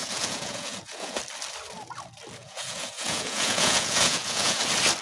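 Plastic carrier bag crinkling and rustling as it is handled, louder about three and a half seconds in.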